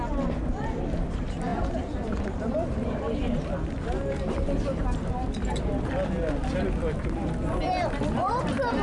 Wolfisheim, France - Wolfisheim Market
Marché aux puces Dimanche 1er Juin 2014, déambulation à travers le marché, enregistrement Zoom H4N